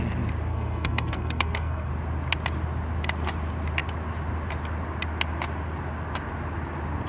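Double E 17-channel RC model excavator's small electric motors and gearing humming steadily as the arm and bucket work the dirt, with sharp clicks and ticks scattered throughout.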